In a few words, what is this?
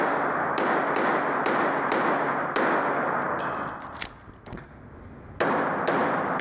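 pistol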